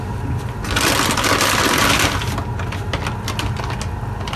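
Plastic packet of dry sotanghon (glass noodles) crinkling as the noodles are pulled out and dropped into the pot, loudest from about one to two seconds in, with lighter rustles and ticks after.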